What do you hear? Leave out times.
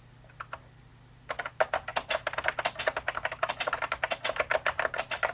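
Typing on an IBM ANPOS point-of-sale keyboard with rubber-sleeve key mechanisms. Scattered keystrokes come first.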